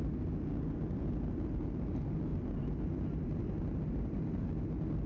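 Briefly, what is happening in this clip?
Aircraft engines running steadily, heard from inside the cabin in flight: a loud, unbroken, low-pitched noise with a faint hum.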